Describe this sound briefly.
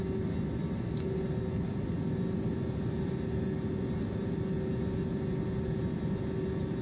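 Steady jet engine and airflow noise of an airliner taxiing, heard inside the cabin: a constant rumble with a steady hum over it.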